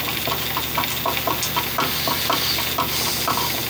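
Hand screwdriver turning a screw on a light switch set in a plastic electrical box, the screw giving a series of short, faint, irregular clicks and squeaks, about three a second.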